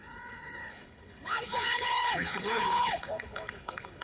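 Women's voices yelling drawn-out, high-pitched calls: one short call, then several louder overlapping ones in the middle, followed by a few scattered sharp claps.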